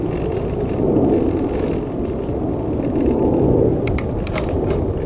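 Steady street and riding noise from a moving bicycle: a rumble of traffic and tyres that swells and eases, with a handful of short clicks or rattles around four and a half seconds in.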